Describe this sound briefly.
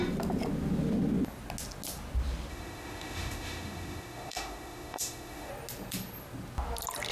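Kitchen handling sounds: scattered clicks and taps of things set down on a scale and into a metal pot.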